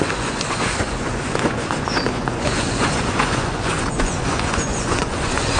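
Lightweight waterproof jacket fabric rustling and crinkling as it is stuffed by hand into its own pocket, with many small crackles.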